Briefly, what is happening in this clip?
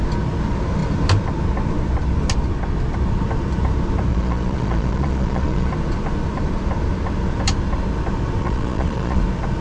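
Lorry engine and road noise heard from inside the cab while driving: a steady low rumble.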